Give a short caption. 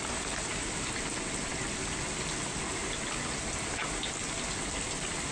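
Food cooking in two woks on a gas stove: a steady bubbling hiss from the simmering spinach and vegetable clear soup, with many small scattered pops and crackles that could come from the soup or the hot oil.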